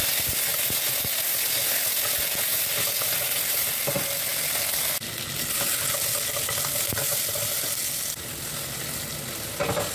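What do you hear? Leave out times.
Sliced onion and garlic cloves frying in hot oil in a stainless steel pot.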